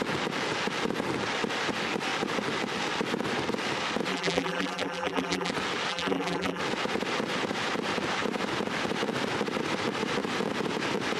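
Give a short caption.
Fireworks display: dense, continuous crackling and popping from glittering crackle-star shells and ground fountains, many small reports packed closely together.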